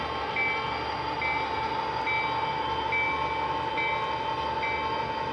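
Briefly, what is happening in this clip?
Onboard sound of Athearn RTR SD40N model diesel locomotives.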